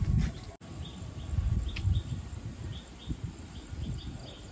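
Short high chirps from a small animal repeat about three times a second, over a low rumble of wind or handling on the microphone.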